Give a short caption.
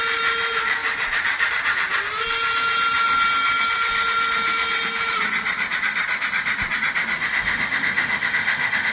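Model BR 18 steam locomotive and its passenger train running on the layout track.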